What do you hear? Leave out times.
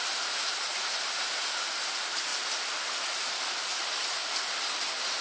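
Rain falling steadily onto paving and a road, a dense unbroken hiss.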